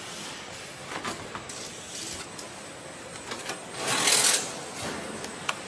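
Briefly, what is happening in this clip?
Factory assembly-line noise.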